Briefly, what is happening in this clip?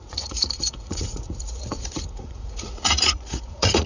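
Car keys on a keychain jangling and clicking as they are handled and taken from the ignition.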